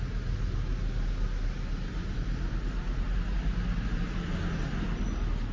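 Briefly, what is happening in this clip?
Street traffic.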